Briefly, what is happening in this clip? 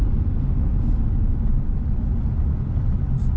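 Steady low road and engine rumble heard from inside a car cruising on a multi-lane road.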